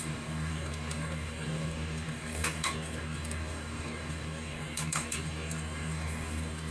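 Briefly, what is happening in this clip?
Metal spoon clinking against a stainless saucepan and a small steel bowl while skimming froth off a simmering stew.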